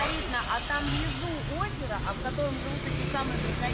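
Street sounds: a vehicle engine running low and steady from about a second in, under indistinct voices.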